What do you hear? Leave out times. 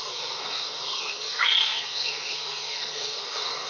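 Philippine trogon calling: scattered short calls and a few falling notes over a steady high insect drone.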